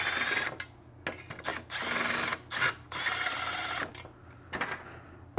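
Cordless Milwaukee FUEL driver spinning muffler bolts into a two-stroke blower engine block, in three short runs with brief pauses between. The bolts are only being run in, not yet tightened down.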